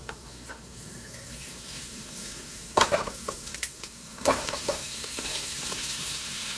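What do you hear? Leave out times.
Chunks of bone-in pork cartilage searing in ginger-garlic oil in a nonstick frying pan.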